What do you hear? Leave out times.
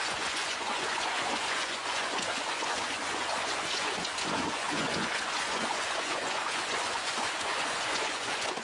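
Shallow river water rushing and splashing as a herd of wild boar, sows with piglets, wade across it, with many small splashes over the steady flow of the stream.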